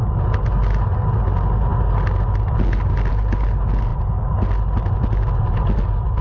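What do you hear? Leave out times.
Wind buffeting the microphone of a camera riding along in a bicycle criterium race, a steady heavy low rumble with a thin steady high tone above it and scattered small clicks.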